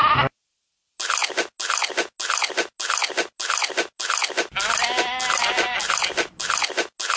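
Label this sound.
goat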